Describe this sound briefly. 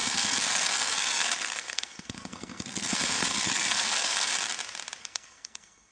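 Multi-shot firework cake (a 107-shot combination Roman candle) firing: two dense volleys of rapid shots.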